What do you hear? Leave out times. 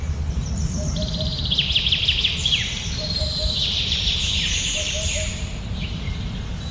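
Woodland birdsong.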